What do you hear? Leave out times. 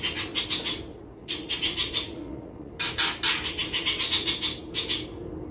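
Caged pentet monyet, a shrike kept as a songbird, singing in long runs of rapid chatter broken by short pauses.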